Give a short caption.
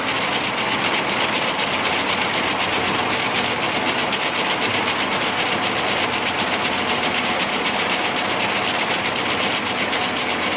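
Tex-Inter radial braiding machine running steadily, its ring of bobbin carriers making a continuous dense mechanical whir as it braids white fibre over a mandrel.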